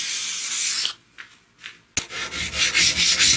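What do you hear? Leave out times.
Sandpaper rubbed by hand along a spring-steel sword blade.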